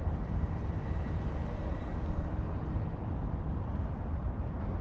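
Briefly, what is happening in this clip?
Outdoor city ambience: a steady low rumble of distant road traffic.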